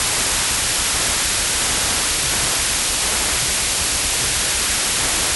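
Hydrogen-oxygen (HHO) torch flame hissing steadily as it engraves concrete: a loud, even, high-pitched hiss with no breaks.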